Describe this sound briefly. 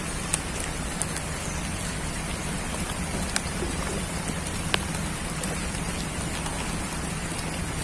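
Light rain falling: a faint, steady hiss with scattered ticks of single drops.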